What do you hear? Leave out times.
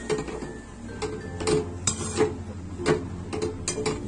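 Spatula scraping and knocking against a kadai while stirring and sautéing diced bottle gourd with spices, about ten sharp scrapes and taps at an uneven pace.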